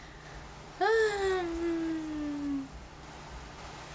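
A baby's single drawn-out cry. It starts suddenly about a second in and slides slowly down in pitch for about two seconds before it stops.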